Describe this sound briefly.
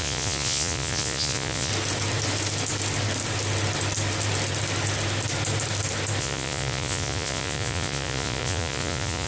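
Sticky rice pancake batter frying in hot oil in a flat pan, a steady sizzle full of fine crackles, over a steady low hum.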